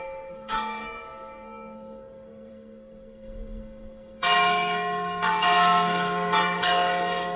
rue de Gascogne, Monferran-Savès, France - Lockdown 1 km - noon - angelus rings (church)
Recorded during first lockdown, near church
Zoom H6 capsule xy
Nice weather